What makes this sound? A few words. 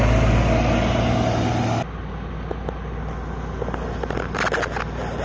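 dump truck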